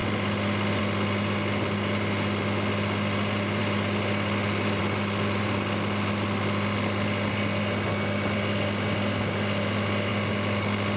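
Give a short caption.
New Holland 3630 tractor's three-cylinder diesel engine running at a steady speed while the tractor drives along the road, a constant low drone heard from the driver's seat.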